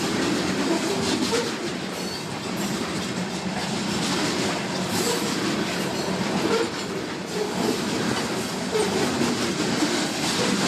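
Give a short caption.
Freight train of covered hopper cars rolling past close by: a steady rumble with wheels clacking over the rail joints. The crossing's mechanical bells ring throughout.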